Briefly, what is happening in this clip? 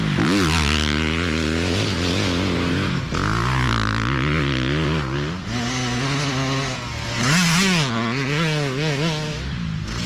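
Dirt bike engines revving and shifting as racers ride past on a dirt trail, one bike after another. The pitch keeps surging and dropping with throttle and gear changes.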